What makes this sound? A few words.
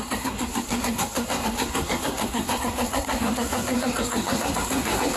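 steam train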